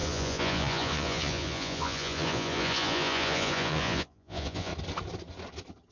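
Water running into a stainless-steel kitchen sink, a steady rushing that cuts off suddenly about four seconds in; then a hand swishes through the water with small, irregular splashes.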